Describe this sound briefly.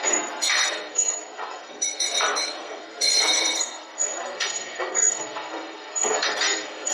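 Rotating steel platform of a 441P01 artillery observation cupola turning on its gears and rollers.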